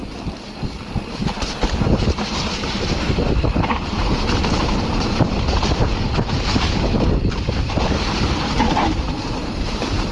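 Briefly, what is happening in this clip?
Mountain bike ridden over a muddy, leaf-covered trail: tyres rolling through wet leaves and mud, the bike rattling and knocking over bumps, with wind buffeting the camera microphone.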